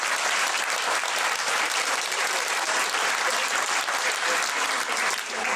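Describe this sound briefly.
A large audience applauding in a standing ovation.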